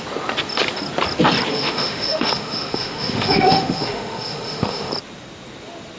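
A cricket chirping steadily, about four chirps a second, with scattered clicks and rustles over it. The outdoor sound cuts off suddenly about five seconds in, leaving a faint hiss.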